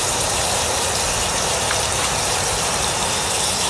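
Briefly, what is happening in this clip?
Bacon sizzling in a non-stick frying pan over a gas-canister camping stove: a steady hiss.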